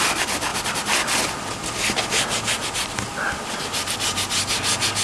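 A cloth rubbed back and forth over a phone's glass screen and edges, wiping off excess screen glue: faint, quick, repeated swishing strokes.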